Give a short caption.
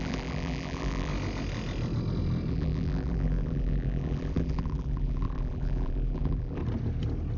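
Small two-stroke HangKai 3.6 hp outboard motor being pull-started again after a stall.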